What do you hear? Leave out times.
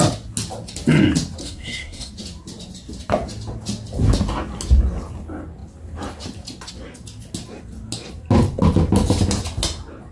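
A dog making short, irregular vocal sounds while playfully mouthing and tussling with a person's hand, amid rustling and clicking of handling on a blanket.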